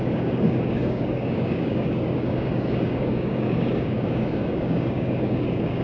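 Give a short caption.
Steady engine hum and road noise of a camper van cruising at a constant speed on a motorway.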